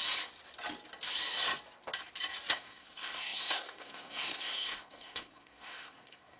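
A tennis cross string being pulled through the racket's main strings, rasping as it rubs across them in about four long pulls, with a few sharp clicks in between.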